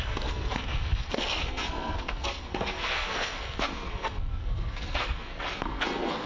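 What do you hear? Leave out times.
Tennis rally on a clay court: repeated sharp pops of racket strings striking the ball, with shoes scraping and stepping on the clay between shots.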